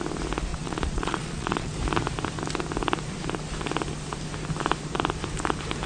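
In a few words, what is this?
kitten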